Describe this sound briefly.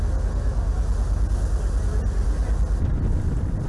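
Loud, steady low rumble of wind buffeting the microphone and vessel noise aboard a ship under way at sea, with indistinct voices faintly underneath. The rumble changes abruptly in character several times.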